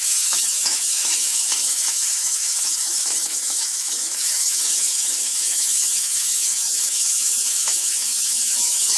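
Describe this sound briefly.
Chopped chilies, tomato and garlic sizzling in hot oil in a wok: a steady hiss, with occasional scrapes of a metal spatula stirring the pan.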